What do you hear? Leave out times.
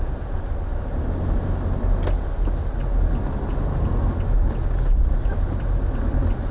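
A car's engine and tyre noise heard from inside the cabin: a steady low rumble that grows louder as the car moves off and picks up speed on the wet road, with a few faint sharp ticks.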